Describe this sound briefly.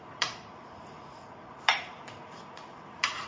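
A spoon knocking and scraping against a ceramic baking dish while tomato sauce is spread over cannelloni: about a dozen sharp, irregular clicks.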